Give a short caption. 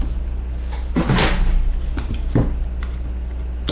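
Hands handling a trading card box and its wrapped contents: a string of knocks, clicks and scrapes of cardboard and plastic on the table.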